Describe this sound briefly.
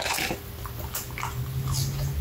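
A person chewing a hot chip (french fry): soft, scattered crunches and mouth clicks.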